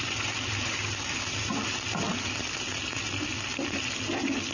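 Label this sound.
frying food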